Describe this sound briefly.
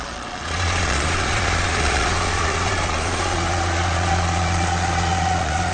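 Millat MF-260 tractor's three-cylinder diesel engine labouring under a heavy load as it hauls a loaded trailer. The engine note swells and drops back several times as the throttle is worked.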